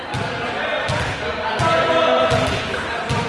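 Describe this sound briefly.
Several students' voices chattering and calling out, echoing in a large sports hall, with a ball bouncing on the court floor a number of times.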